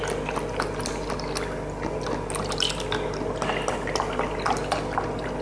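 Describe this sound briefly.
Almond milk pouring from a carton into a plastic bowl of protein powder: a faint stream with many small splashes and bubbling drips. A steady low hum runs underneath.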